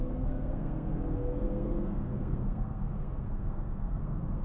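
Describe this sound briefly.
Mazda 6 four-cylinder engine heard from inside the cabin under acceleration.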